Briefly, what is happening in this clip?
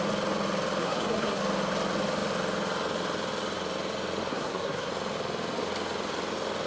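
Hidea HDF6HS four-stroke 6 hp outboard motor idling steadily, its engine note holding the same speed throughout.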